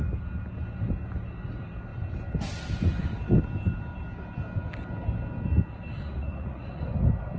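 Wind gusting against the microphone in irregular low rumbles and thumps, over a faint steady whine. A short hiss comes about two and a half seconds in.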